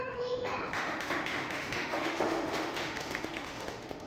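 A child's voice ends just under a second in, and an audience then claps for about three seconds.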